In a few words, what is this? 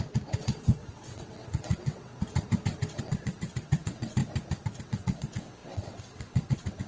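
aluminium foil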